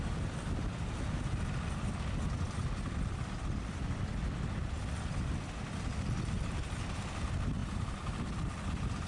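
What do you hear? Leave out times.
Steady roar of wind buffeting the microphone and heavy surf breaking, with the engines of motorised outrigger fishing boats running underneath.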